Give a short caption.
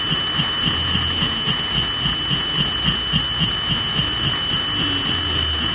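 Helicopter running on the ground: a steady high turbine whine over a regular pulsing beat from the turning rotor.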